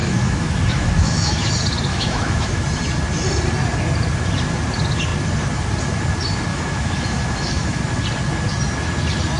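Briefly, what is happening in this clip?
Outdoor ambience of small birds chirping in short, scattered calls over a low steady rumble.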